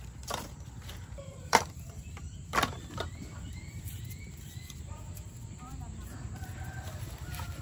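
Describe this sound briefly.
Irregular sharp knocks and cracks of a knife chopping and stripping sugarcane stalks.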